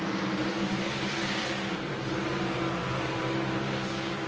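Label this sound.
race car engine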